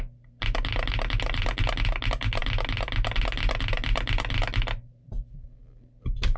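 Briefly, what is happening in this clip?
Typing on a Boyi K104 Pro full-size mechanical keyboard with Boyi Jadeite Green switches and dye-sub PBT Cherry-profile keycaps, close-miked.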